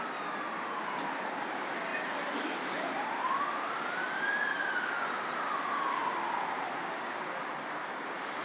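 An emergency vehicle's siren in a slow wail: the tone falls, rises again about three seconds in, then falls away. Steady traffic noise from the passing cars runs underneath.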